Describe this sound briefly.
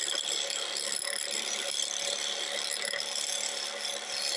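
Wood lathe running with a steady hum while a hand-held turning chisel scrapes and cuts a spinning wooden bed leg.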